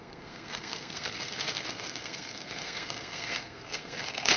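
Thin white packaging wrap crinkling and rustling as it is handled and pulled off a round smartwatch, with one sharp, louder crackle near the end.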